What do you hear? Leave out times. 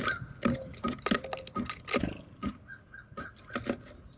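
Irregular pecking, tapping and scratching of a tufted titmouse's bill and feet on a hanging tray feeder and its seed mix as it picks out seeds, heard close up from inside the feeder.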